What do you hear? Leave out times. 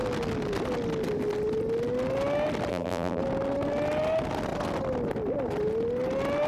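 A car engine accelerating and easing off over and over.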